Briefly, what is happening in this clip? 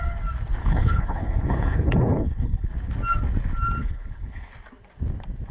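Wind buffeting a helmet-mounted camera's microphone and a low rumble of tyres rolling on a dirt lot as an electric mountain bike rides slowly.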